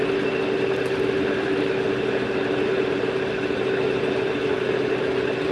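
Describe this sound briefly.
Steady machine hum, a constant drone holding one fixed tone.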